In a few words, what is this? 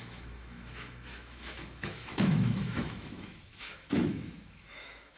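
body fall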